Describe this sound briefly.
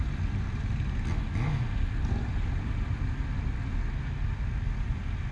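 Steady low rumble of a vehicle engine running.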